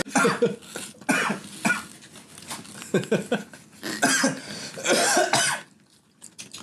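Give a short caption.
A man coughing over and over, with throat clearing, in a fit brought on by very spicy jjamppong.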